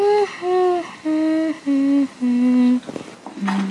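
A girl humming a slow, soft tune: six held notes stepping down, each lower than the one before.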